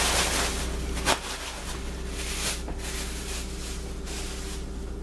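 Plastic bag of flour and seasonings being shaken, rustling, loudest at the start and then in weaker patches, with one sharp click about a second in.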